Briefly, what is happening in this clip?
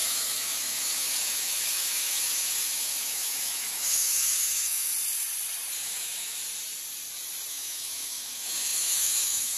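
JNR Class C61 steam locomotive C61 20 venting steam.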